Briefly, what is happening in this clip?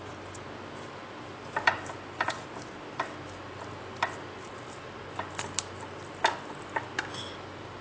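A hand rubbing wet spice paste into a whole raw fish on a ceramic plate: irregular small clicks and taps as the fish and fingers knock against the plate, over a steady hiss.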